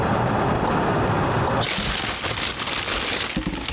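Steady road and wind noise from inside a moving car for about two seconds, then a cut to close rustling and crackling from things handled right at the microphone.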